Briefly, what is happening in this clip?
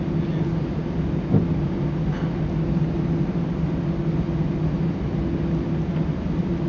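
Steady cabin drone inside an Airbus A320 taxiing, from the engines at taxi power and the cabin air, a low hum holding two level tones.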